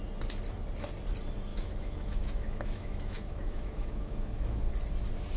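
A few faint light clicks and scrapes as grated beetroot is scraped off a plate into a glass bowl of mashed potato.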